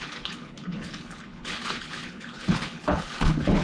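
Packaging rustling as items are handled, with a few sharp knocks about three seconds in.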